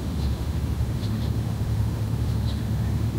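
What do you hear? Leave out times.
Shoreline outdoor ambience: a faint, steady low rumble of wind and water, with short high bird chirps scattered through.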